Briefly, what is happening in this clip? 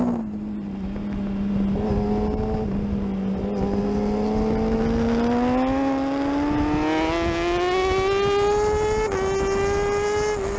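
Superbike engine at racing speed heard from onboard, its note climbing and falling in long sweeps as the rider accelerates, shifts and rolls off for corners.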